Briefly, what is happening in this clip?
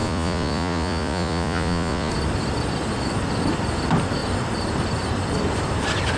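Car door of an SUV opened and shut with a few clicks and knocks.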